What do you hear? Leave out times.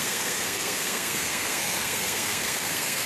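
Fountain water splashing into a pool: a steady rush of falling water from the jets and a water wall.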